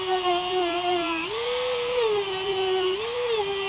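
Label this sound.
rotary tool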